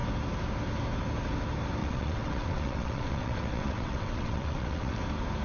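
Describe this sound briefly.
1999 semi-truck's diesel engine and road noise inside the cab while driving at a steady speed: an even, unbroken low drone.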